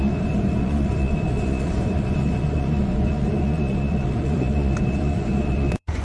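Steady low rumble of a vehicle in motion, with a faint steady high whine over it. About five and a half seconds in it breaks off sharply for an instant, then resumes a little quieter and hissier.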